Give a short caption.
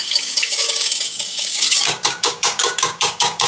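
A wire whisk beating a butter and egg mixture in a glass mixing bowl.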